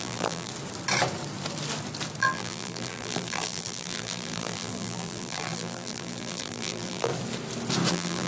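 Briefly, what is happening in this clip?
Hotteok sizzling on a flat steel griddle, cooked without oil, while metal tongs tap and scrape against the griddle as the pancakes are turned.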